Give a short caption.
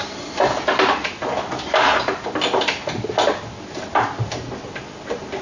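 Plastic clicks, knocks and rubbing as the SMEG ECF01 coffee maker's internal assembly and red plastic housing are handled and pushed together during reassembly. The knocks come irregularly.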